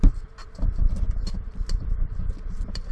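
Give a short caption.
A utensil stirring a glue-and-lotion slime mix in a stainless steel bowl as it is being activated. Irregular scrapes and sharp clicks sound against the metal.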